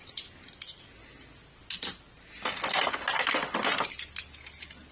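Small die-cast toy cars clicking and rattling as they are handled over a plastic tray: a few faint clicks, a sharper one about two seconds in, then a quick cluster of clicks lasting about a second.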